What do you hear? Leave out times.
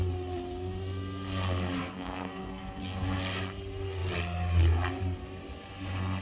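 Blade Fusion 550 electric RC helicopter in flight: motor and main-rotor whine rising and falling in pitch as the throttle and blade pitch change.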